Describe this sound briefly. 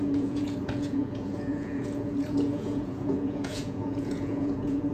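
Close-miked eating sounds: chewing of rice and fish curry eaten by hand, with irregular wet smacks, clicks and squishes of mouth and fingers. Under them runs a steady low hum.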